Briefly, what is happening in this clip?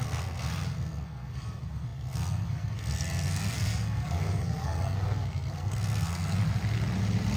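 Several compact demolition-derby cars' engines running and revving together, pitch rising and falling as the drivers throttle up to push and ram.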